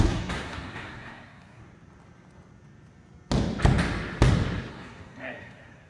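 Punches landing on a hanging heavy bag: one blow just after the start, then about three and a half seconds in a quick run of three blows, the jab, hard right hook to the body and chopping left hook of the combination. Each blow leaves a short ringing tail in the big gym.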